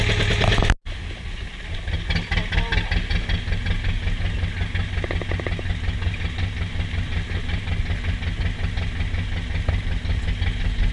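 A sharp click about half a second in, then the boat's engine running with a steady low pulse.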